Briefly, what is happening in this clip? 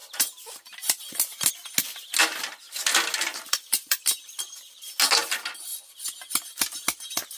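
A machete chopping and splitting bamboo. Irregular sharp cracks and knocks come among rustling and clattering bamboo strips.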